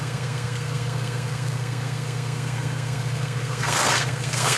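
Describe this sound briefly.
A steady low mechanical hum.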